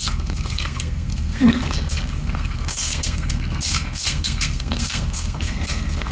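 Vetericyn Plus pump spray bottle squirted in about five short sprays, most of them between about three and five seconds in.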